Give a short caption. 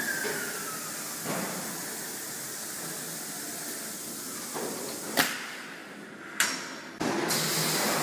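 EPM 1050 pallet nailing machine running.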